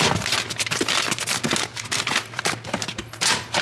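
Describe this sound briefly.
Padded mailers and plastic mailer packages rustling, sliding and knocking into the steel hopper of a post office parcel drop box, a quick clatter of handling sounds.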